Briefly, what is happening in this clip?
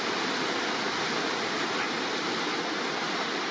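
Flooded river in spate, a steady rush of whitewater pouring over boulders and rock ledges.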